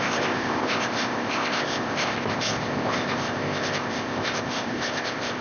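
Pencil writing on paper: a run of faint, short scratching strokes as a column of letters is written.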